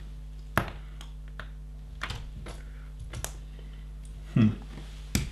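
LEGO bricks clicking as pieces are pressed onto the model and handled, a scattering of short sharp clicks, the clearest about half a second in and near the end, over a low steady hum.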